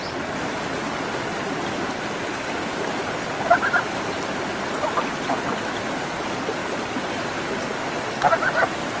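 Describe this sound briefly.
Steady rush of a creek, with five short calls from domestic waterfowl scattered through it, the loudest sounds.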